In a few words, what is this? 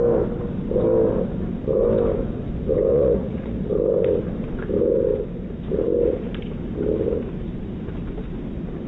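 animal call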